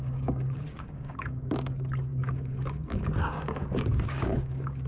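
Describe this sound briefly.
Scattered knocks, clicks and scuffs of gear and feet against the hull of a plastic sit-on-top fishing kayak as the angler moves around in it.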